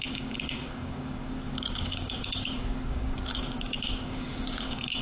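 Noga hand scraper scratching the sharp, rolled-over edge off a bronze bushing by hand, in quick short strokes that come in about four bursts.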